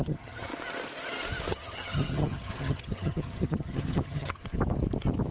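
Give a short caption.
Electric drive motor and gears of an Axial Wraith radio-controlled rock crawler giving a thin high whine as it crawls over rocks. Gusty wind rumbles on the microphone and is the loudest sound throughout.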